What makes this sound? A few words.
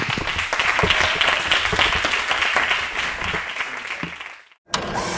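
applause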